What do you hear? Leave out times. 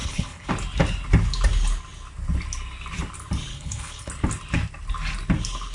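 Wet squelching and irregular clicking of a gloved hand rubbing seasoning into raw mackerel pieces and shifting them about on a baking tray.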